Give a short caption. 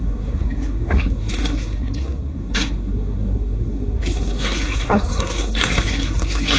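Silicone spatula stirring dry flour and clicking against a ceramic mixing bowl.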